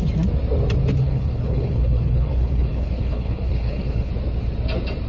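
Steady low rumble of a car driving, heard from inside the cabin, with a few short clicks about a second in and again near the end.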